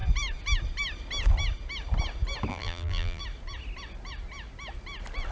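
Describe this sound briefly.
Birds calling outdoors.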